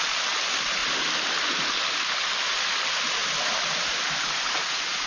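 Trentham Falls, a waterfall running with little water, falling into the gorge below: a steady, even hiss of falling water.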